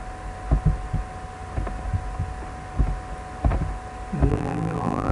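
Soft, irregular low thumps of mouse clicks picked up by the computer's microphone, over a steady electrical whine at two fixed pitches. Near the end comes a short hummed voice that wavers in pitch.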